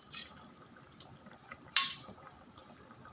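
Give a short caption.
Metal utensils clinking against cookware.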